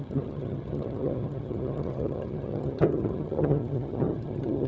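Thunder rumbling through steady rain, with a sharper crack about three seconds in and further rolls after it.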